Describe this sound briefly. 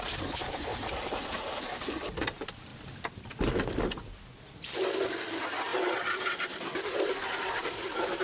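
Garden hose spray nozzle blasting water onto a mud-covered RC truck to rinse it clean: a loud hiss of spray that starts and stops several times.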